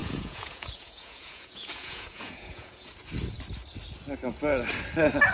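A pitchfork drops cabbage and broccoli greens onto the ground with rustles and soft thuds. Near the end, chickens and turkeys call with a quick run of short, warbling notes that rise and fall.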